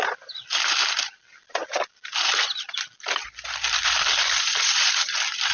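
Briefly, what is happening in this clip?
Thin plastic carrier bag rustling and crinkling in short patches as eggs are taken out of it, with a few light knocks as eggs are set down in an aluminium pot.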